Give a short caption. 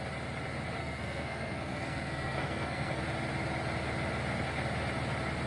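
ARPAL PTO-driven wood chipper and its John Deere tractor running steadily, with two bouts of loud crackling and splintering as branches are fed in and chipped.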